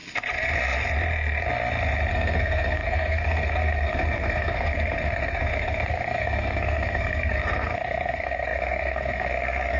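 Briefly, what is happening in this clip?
Racing kart engine heard from onboard.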